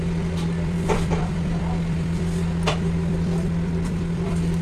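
A steady low hum at an unchanging pitch, with a few light clicks and taps about a second in and again near the three-second mark.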